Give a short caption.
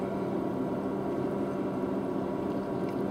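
Steady low hum of room tone with no distinct events.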